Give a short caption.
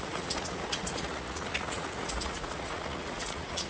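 Rain falling steadily on wet surfaces, with many sharp ticks of single drops striking.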